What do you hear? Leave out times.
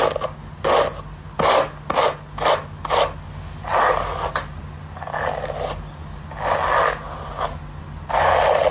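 A hairbrush dragged through long wet hair: about ten short brushing strokes at uneven intervals, each a soft scratchy swish.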